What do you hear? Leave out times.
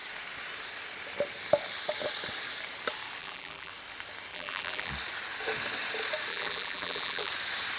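Diced zucchini and cucumber sizzling in hot oil in a cast-iron pan, with a few light knocks as they are stirred with a wooden spatula.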